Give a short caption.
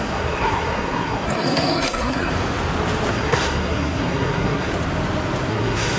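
Steady noise of vehicle traffic, with engines running, a few sharp knocks and brief high squeaks scattered through.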